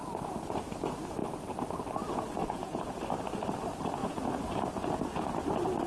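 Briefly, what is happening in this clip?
A group of people running, their quick, overlapping footsteps getting louder as they come closer.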